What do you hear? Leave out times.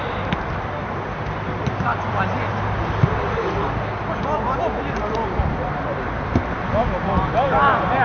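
Open-air football pitch ambience: distant, indistinct voices of players and onlookers calling out over a steady background murmur.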